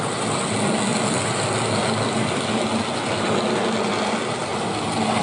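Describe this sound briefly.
Hornby Dublo three-rail model trains running on loose-laid track: motors whirring and wheels clattering over the rail joints.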